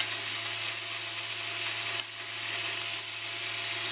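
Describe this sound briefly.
Small electric gear motor running steadily in reverse, turning a Geneva cam and six-slot Geneva wheel with a low hum and a thin high whine. A few brief clicks come at irregular moments.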